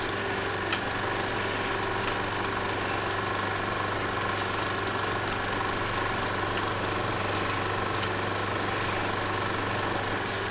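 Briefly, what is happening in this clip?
16mm film projector running: a steady mechanical whir and hum from its motor and film transport.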